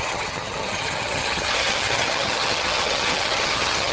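Boiling water poured from an electric kettle into a pot of toasted rice, a steady splashing rush that grows louder about two seconds in.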